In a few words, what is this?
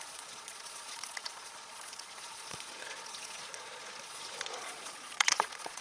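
dry grass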